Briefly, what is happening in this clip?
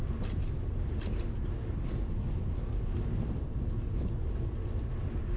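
Wind buffeting the microphone and low road rumble while riding a bicycle, with frequent small knocks and rattles from the bike over the road surface.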